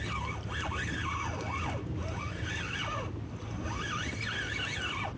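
Ryobi spinning reel being cranked to bring in a hooked fish, with a high wavering sound that rises and falls in short runs over a steady low rumble.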